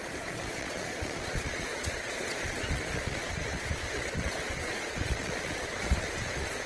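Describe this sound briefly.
A shallow river running steadily over stones, with scattered small clicks.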